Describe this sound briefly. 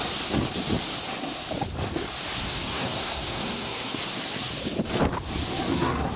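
Wind buffeting the microphone of a handheld camera on a snowboard run downhill, over the steady hiss and scrape of the board on snow. Scattered short knocks come from the board hitting bumps.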